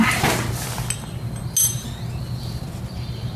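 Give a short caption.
Mostly quiet.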